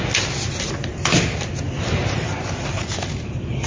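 Handling inside a hard plastic pistol case: papers and contents moved about, with two sharp clicks, about a third of a second and just over a second in, over a steady low background noise.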